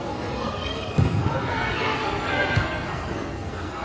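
Volleyball being struck during a rally: a sharp slap of hands on the ball a little over a second in, and a lighter hit near three seconds. Young voices call out over it in a large, echoing gym.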